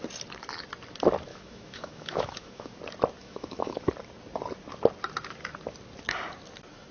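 Close-up drinking of iced cola from a glass: a run of sips and swallows with small irregular wet clicks from the mouth.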